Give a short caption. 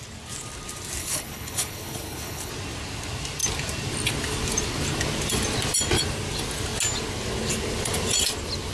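Hand tools and small metal parts clinking and rattling as they are handled and fitted at the front of the engine during a timing-belt job, with many sharp clicks over a steady low rumble.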